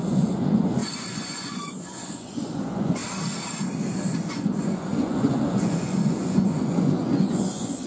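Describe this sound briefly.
A train running through the station, its wheels squealing and clattering on the rails.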